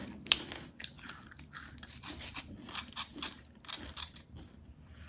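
Crispy cornstarch-and-Parmesan-coated potato sticks being handled and snapped apart by hand: a run of faint, irregular crackles and crunches, the sharpest about half a second in.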